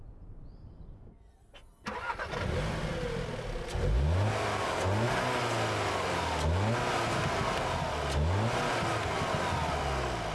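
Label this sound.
car engine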